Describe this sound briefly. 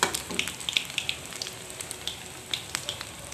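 Battered kepok banana pieces deep-frying in hot oil in a wok, sizzling with a steady crackle of small pops. A metal spatula now and then knocks against the pan as it stirs and turns the pieces.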